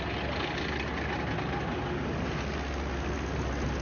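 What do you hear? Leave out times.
Engines of WWII military vehicles, a Sherman tank, a half-track and a small tracked carrier, running steadily as they drive slowly past in a column, with a low engine note throughout.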